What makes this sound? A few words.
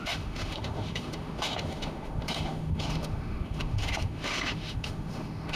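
knocks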